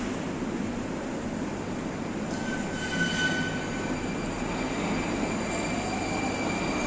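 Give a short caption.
81-760A metro train moving out along the platform.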